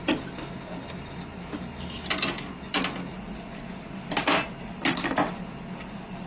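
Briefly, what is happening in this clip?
Light clicks and knocks of hands handling and fitting an Endurance 10-watt laser module onto its mounting bracket on a 3D printer's print head.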